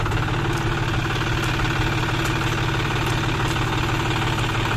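John Deere tractor's diesel engine running steadily.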